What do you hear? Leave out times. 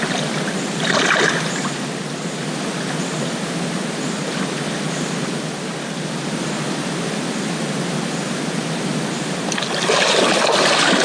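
Bare feet wading and splashing through shallow lake water, a few splashes early on.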